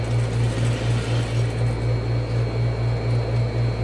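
Juki industrial sewing machine running, a steady low hum that pulses about five times a second. A single short click comes near the end.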